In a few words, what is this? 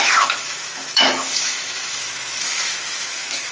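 frying pan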